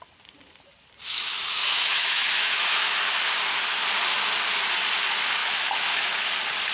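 Thin flour batter poured into hot oil in a wok over frying tempeh, bursting into a loud, steady sizzle about a second in as the batter fries into a crisp coating. Before that, only a few faint clicks.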